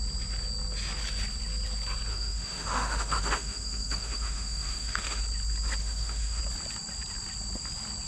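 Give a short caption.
A steady, high-pitched insect chorus holding two even pitches throughout. Over it are scattered crackles of dry grass and leaves being rustled by gloved hands working in the undergrowth.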